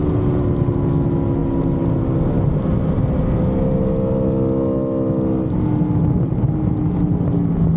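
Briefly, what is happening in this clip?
2018 Aprilia RSV4's V4 engine running at full track pace, over the rush of wind.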